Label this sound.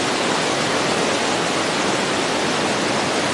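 noise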